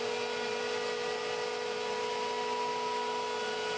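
A Kress 1050 router spindle on a DIY CNC router runs at speed with a steady high whine, over the rushing noise of the dust-extraction vacuum, as it cuts flexible clear PVC sheet.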